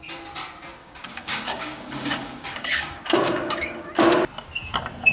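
The hand-cranked wooden windlass of a well creaks and clicks as the rope winds in, raising a full metal bucket of water. There are a few louder knocks, and a thin squeak near the end.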